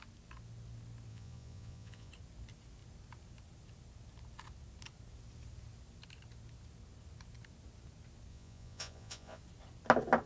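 Small screwdriver backing screws out of a laptop hard drive's metal caddy: faint, scattered ticks and clicks of tool and screws on metal, with a louder clack about nine and a half seconds in.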